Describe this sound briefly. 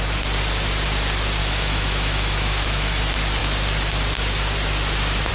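Steady static hiss over a low electrical hum, with scattered sharp clicks now and then.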